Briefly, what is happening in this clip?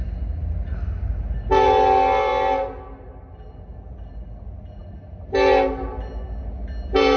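Norfolk Southern diesel locomotive's multi-tone air horn sounding the grade-crossing signal.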